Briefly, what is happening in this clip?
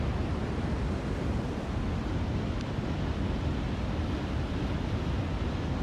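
Loud, steady rush of white water pouring down a steep concrete channel at a small hydro plant, churning and foaming without a break.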